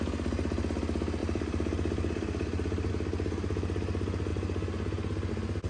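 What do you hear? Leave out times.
2020 Kawasaki KX450's 449 cc single-cylinder four-stroke engine running steadily.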